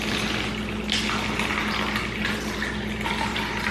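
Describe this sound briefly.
Water poured from a plastic water bottle into a plastic MRE beverage bag, a steady trickle throughout.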